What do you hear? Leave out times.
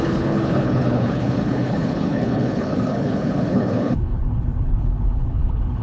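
Car driving on a highway, heard from inside the cabin.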